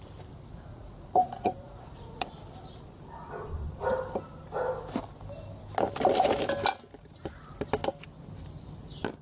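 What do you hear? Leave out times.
Bones and pieces of meat dropped one at a time into a cast-iron pot, knocking against it and each other.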